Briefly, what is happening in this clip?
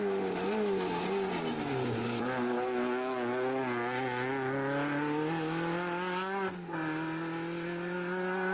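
Peugeot 309 GTi 16v rally car's 2.0-litre 16-valve four-cylinder engine revving hard at racing speed.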